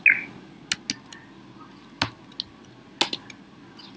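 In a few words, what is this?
computer keyboard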